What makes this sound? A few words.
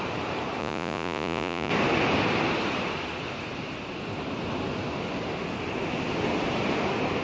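water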